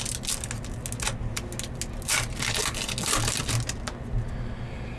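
Foil wrapper of an Upper Deck Artifacts golf hobby pack being torn open and the cards slid out, making a run of sharp, irregular crinkles and rips. The loudest crackle comes a little past three seconds, and it goes quieter near the end.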